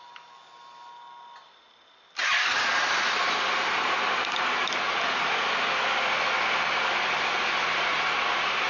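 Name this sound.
motorcycle engine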